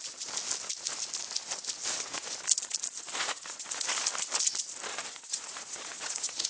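Footsteps crunching on a gravel track, an irregular stream of crackly crunches.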